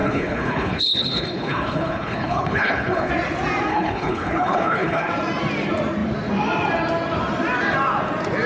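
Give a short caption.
Voices and chatter echoing in a gymnasium.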